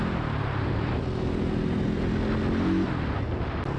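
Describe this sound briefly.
Dirt bike engine running under way as it is ridden. Its pitch climbs as it accelerates and drops back at each gear change, several times over.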